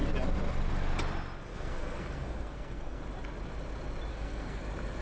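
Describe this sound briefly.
Cars driving along a road, a steady rumble of engine and road noise.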